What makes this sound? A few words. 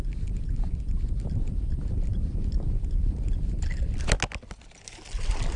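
wind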